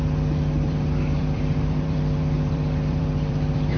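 A steady hum made of several constant tones over a background hiss, unchanging throughout.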